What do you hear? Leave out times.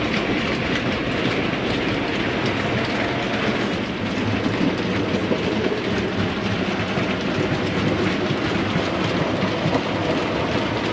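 OO gauge model trains running along the track close to the microphone: a steady rolling rumble and whirr, with rapid clicking of the wheels over the rail joints.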